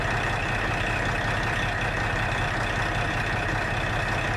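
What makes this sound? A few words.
diesel railcar engine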